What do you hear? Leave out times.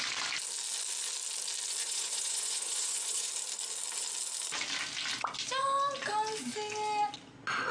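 Chicken karaage (floured chicken thigh pieces) deep-frying in hot oil in a frying pan.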